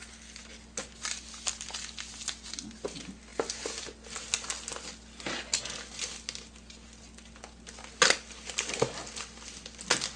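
Paper wrapping crinkling and rustling as a small item is unwrapped by hand, with irregular crackles; the loudest crackle comes about eight seconds in.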